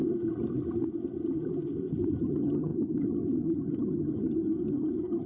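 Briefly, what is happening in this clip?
Underwater sound during a scuba dive.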